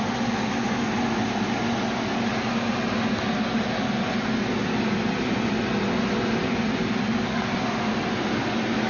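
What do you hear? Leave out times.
A machine running steadily.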